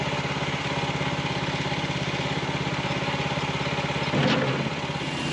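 Small engine of a portable band sawmill idling steadily between cuts. About four seconds in there is a brief wooden knock and clatter as a sawn beech board is set down on a tractor bucket.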